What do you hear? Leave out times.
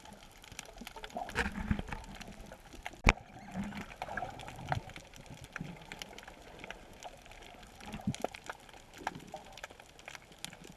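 Underwater ambience heard through a submerged camera: faint crackling with many scattered small clicks.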